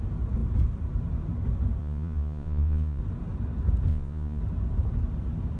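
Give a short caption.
Car driving, heard from inside the cabin.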